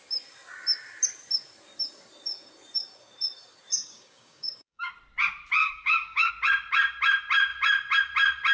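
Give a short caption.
A sequence of bird calls. First, a few croaks from a common raven.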